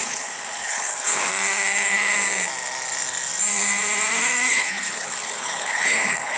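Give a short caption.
Small nitro engine of a radio-controlled truck revving up and down many times, falling back to a steady idle between each rev.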